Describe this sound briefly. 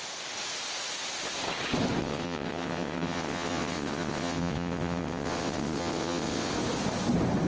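Heavy rain pouring steadily.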